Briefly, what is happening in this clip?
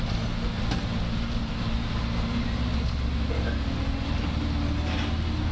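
Running sound inside the motor car of a JR 103 series electric train: a steady low rumble and hum from the traction motors and the wheels on the rails.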